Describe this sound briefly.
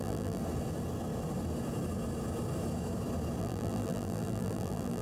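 Cabin noise of an Embraer ERJ-145 on approach to landing: its rear-mounted Rolls-Royce AE 3007 turbofan running steadily, a loud even rush with a thin high whine.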